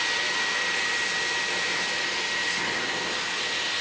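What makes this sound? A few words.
vacuum cleaner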